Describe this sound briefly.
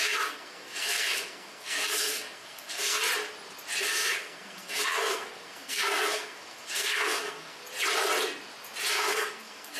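Milk squirting by hand from a cow's teats into a steel pail.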